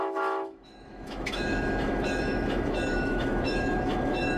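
The Nathan P5 chime air horn of an EMD GP38-3 locomotive sounds a chord and cuts off about a second in. After it comes the locomotive's steady running noise, heard from inside the cab.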